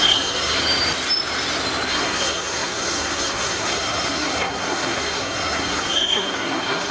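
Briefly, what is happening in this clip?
Demolition excavators working through a gutted reinforced-concrete building: steady engine noise under continuous scraping and crunching of concrete rubble and steel, with short high metallic squeals scattered throughout and an occasional knock.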